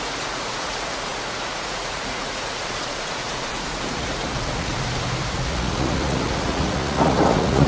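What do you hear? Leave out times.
Steady rain falling.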